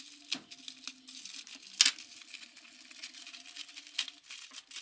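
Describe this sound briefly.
White plastic mailing bag being torn open by hand, crinkling and crackling, with a few sharper rips.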